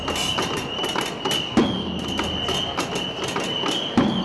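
Rhythmic street percussion: quick clicking beats with a heavy thump about every two and a half seconds, over a steady high-pitched tone.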